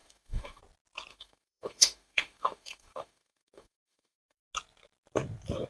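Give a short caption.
Two people chewing and biting into sweet potato and stewed cow leg close to the microphone: a string of short, irregular mouth sounds.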